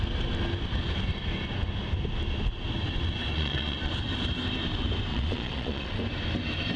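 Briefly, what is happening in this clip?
An EP09 electric locomotive and its passenger coaches pass close by at speed, their wheels running loud and continuous over the rails. A steady high-pitched squeal from the wheels runs throughout.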